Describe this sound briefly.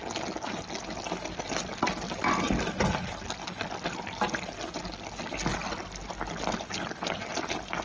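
Shrimp and spinach in coconut milk bubbling in a frying pan, with crackling and scattered knocks as a wooden spatula stirs.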